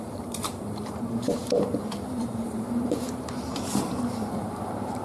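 A meal being eaten: chewing with scattered light clicks of chopsticks on the dishes, two sharper knocks about one and a half seconds in.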